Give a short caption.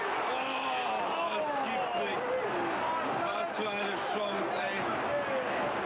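Football stadium crowd singing and chanting, many voices at once, loud and steady.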